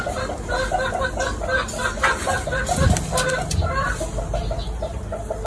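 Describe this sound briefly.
A hen clucking in a rapid run of short, repeated notes.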